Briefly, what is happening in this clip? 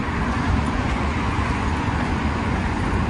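Steady low rumble of wind on the phone's microphone while walking outdoors, with a faint wash of city traffic.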